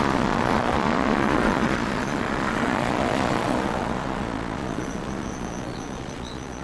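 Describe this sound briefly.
Road traffic passing: vehicles swelling and fading in turn.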